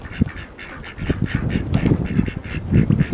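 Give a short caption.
Ducks and geese calling with short, irregular low quacks and honks, over a steady patter of small splashes as they bathe and dabble in a shallow muddy puddle.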